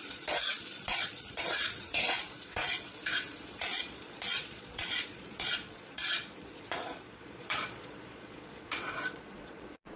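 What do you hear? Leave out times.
Mustard seeds and urad dal sizzling and crackling in hot coconut oil for a tempering, with many sharp pops.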